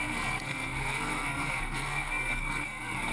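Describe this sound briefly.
Short-course off-road race truck engine running on a dirt track at night racing pace, its revs rising and falling in long sweeps, over a steady high whine and a rush of wind on the mounted action camera.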